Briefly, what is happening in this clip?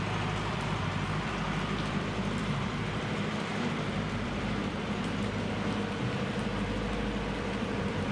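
Passenger train at a station platform: a steady low hum from the carriages under an even hiss of background noise, with no clanks or horn.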